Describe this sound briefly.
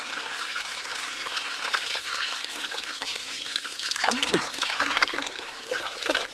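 Water pouring and splashing, in a few louder gushes with quieter trickling between.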